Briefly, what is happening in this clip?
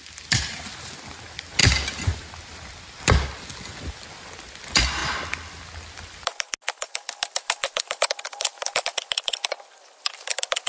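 A trail-building hand tool chopping into dirt.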